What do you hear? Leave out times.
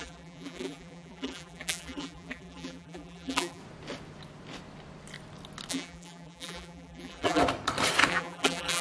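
Scattered light clicks and taps of a small wooden fork on a wooden plate while cake is eaten, over a steady low hum.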